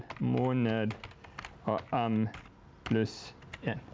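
Typing on a computer keyboard: many scattered key clicks as code is entered, with short spoken words from a man in between.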